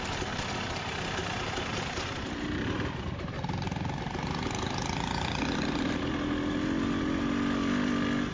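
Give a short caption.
KTM enduro dirt bike engine running while riding a trail, the revs rising and falling with the throttle.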